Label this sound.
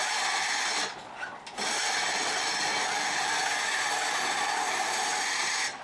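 hammer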